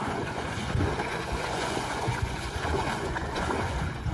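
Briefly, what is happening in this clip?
Lake water splashing and churning as several swimmers thrash their arms and slap the surface to throw up waves, a continuous, irregular splashing.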